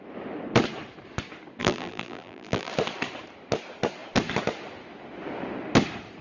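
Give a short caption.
Fireworks going off overhead.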